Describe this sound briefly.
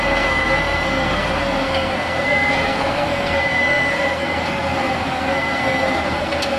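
Tractor diesel engine running steadily as it hauls a silage wagon, with a constant, slightly wavering whine over the engine noise and faint higher whistles.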